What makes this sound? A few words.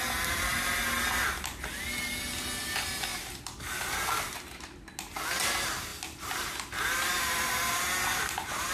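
toy motor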